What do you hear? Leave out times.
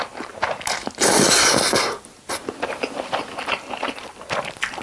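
Close-miked eating of instant ramyeon noodles in broth.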